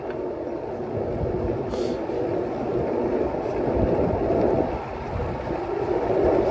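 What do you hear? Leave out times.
Wind rush and rumble on a moving microphone.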